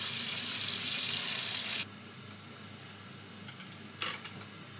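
Wet spinach sizzling in a frying pan, a steady hiss that cuts off suddenly a little over one and a half seconds in. After it come a few faint clinks.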